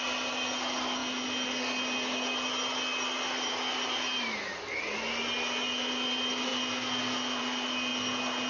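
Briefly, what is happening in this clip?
Handheld electric blower running steadily with a motor whine, blowing dust and dirt out of the cabinet.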